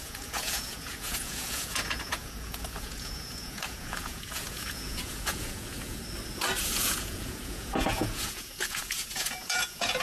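Scattered clicks and knocks of cooking gear being handled, pots and stove parts set down and moved, over a low rumble. The sharpest click comes about two-thirds of the way in, with a few more knocks near the end.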